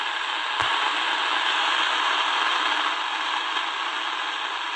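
Steady hiss and static from the Tecsun DR-920C's small speaker as it is tuned across the shortwave bands with no station coming through, with one click a little under a second in.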